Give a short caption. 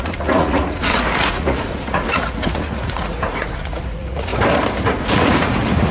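Excavator demolition grapple crushing the body of a classic Mini: the car's sheet metal crunches, creaks and scrapes in irregular bursts as the roof and body fold in.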